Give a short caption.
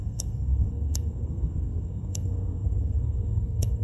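Low wind noise on the microphone, with four faint sharp clicks spread through it.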